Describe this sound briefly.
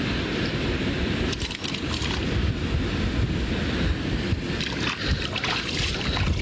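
Seawater sloshing and washing over rocks and gravel, with wind rumbling on the microphone and a few brief splashes.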